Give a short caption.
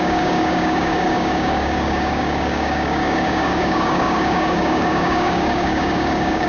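Go-kart's small petrol engine running hard under throttle.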